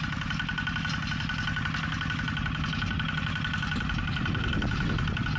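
Tractor engine running steadily as it ploughs, a low throb with a steady high buzz above it.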